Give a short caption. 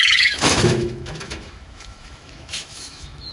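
Forkfuls of compost tossed into a wheelbarrow.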